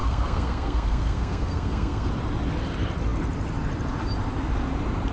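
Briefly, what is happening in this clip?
Motorcycle engine running in city traffic, with surrounding traffic noise: a steady low rumble.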